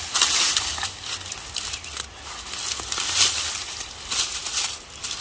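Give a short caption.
Sweet potato vines and leaves rustling and tearing as they are pulled aside by hand, with hands scraping in the soil around the roots.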